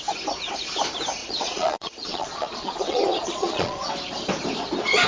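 A Thai fighting-breed hen clucking in quick repeated notes while her young chicks peep, high and constant, around her. A brief hiss of dry feed being poured onto the dirt comes right at the start, and the sound drops out for an instant about one and a half seconds in.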